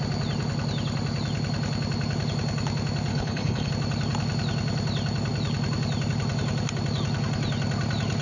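Engine of a two-wheel walk-behind tractor running steadily, a fast, even low pulsing. Over it sit a steady high tone and short falling chirps repeating about twice a second. One sharp click about six and a half seconds in.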